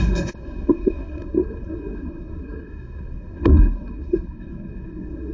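A few faint knocks, then one loud thump about two-thirds of the way in as a section of corrugated plastic culvert pipe is driven into the bell of the next section and the joint seats.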